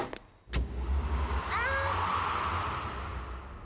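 A car door shuts with a thump, then the car's engine revs and the car drives off, its rumble slowly fading.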